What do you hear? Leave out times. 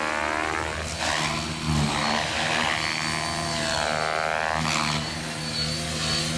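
Align T-REX 700E electric RC helicopter with a CNC M1 main drive gear in flight: steady main-rotor blade sound with a high, even whine from the motor and drivetrain, its tone shifting as the helicopter moves about.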